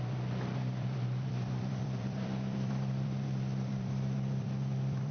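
Outboard motor of a coaching launch running at a steady speed, a constant low drone with a steady hiss of water and air over it.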